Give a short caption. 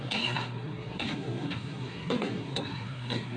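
Slotted metal spatula stirring and scraping pork pieces around a metal wok, with irregular scrapes and clinks against the pan. The pork sizzles steadily in a reducing soy-sauce braise.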